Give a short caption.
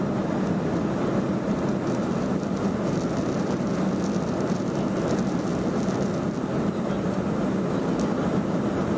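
Airliner cabin noise in flight: the steady, even rumble of the jet engines and rushing air heard from a window seat, with a low droning hum running under it. The plane is descending.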